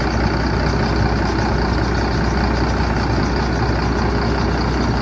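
Mercedes-Benz OH 1526 bus's six-cylinder diesel engine running steadily at low revs as the bus rolls slowly.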